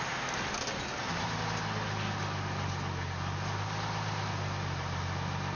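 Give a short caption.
Pierce fire engine's Detroit Diesel engine pulling steadily, heard from inside the cab while driving.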